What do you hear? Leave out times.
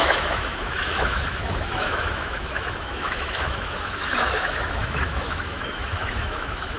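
Small bay wavelets lapping and washing over a sandy shore, several soft washes swelling and fading, with wind buffeting the microphone as a steady low rumble.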